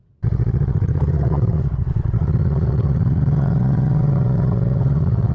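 After a brief near silence, a motorcycle engine cuts in abruptly about half a second in, pulling up a rough dirt trail; its pitch rises a little around the middle and then eases back.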